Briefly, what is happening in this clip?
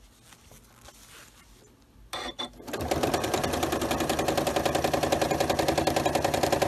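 Janome Memory Craft 9450 sewing machine stitching through a quilt with its walking foot fitted. It stitches in two runs of rapid, steady needle strokes.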